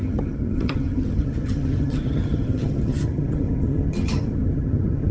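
Steady low rumble and hum of a ship's engines and ventilation heard inside a ferry cabin, with a few light knocks and clicks over it.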